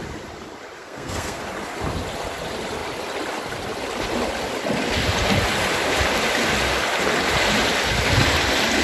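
Water rushing through a concrete outflow canal below a reservoir dam. It is a steady noise that comes in about one and a half seconds in and grows louder about halfway through.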